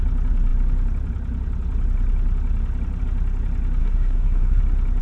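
Boat engine idling steadily, a low even drone.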